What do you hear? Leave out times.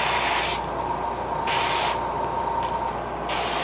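Airbrush spraying thinned glaze at about 40 psi.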